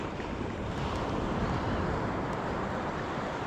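Wind on the microphone mixed with surf washing up a sandy beach, a steady noise that swells a little louder around the middle.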